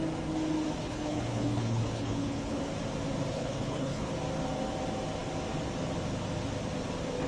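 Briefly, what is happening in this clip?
Inside a Kinkisharyo light rail car slowing to a stop: the traction motor whine falls in pitch in a series of steps over a steady rumble.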